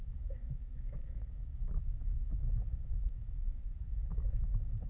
Open air sculpture park in Antalge village. There is a large exposition of metal sculptures and instaliations. Now you can visit and listen art. Multichannel recording using geophone, contact mics, hydrophone and electromagnetic antenna Priezor